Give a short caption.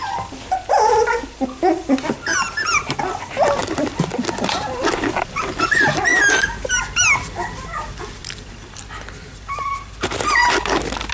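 Finnish Lapphund puppies a few weeks old yelping and whining in high, squeaky calls as they play. The calls come and go.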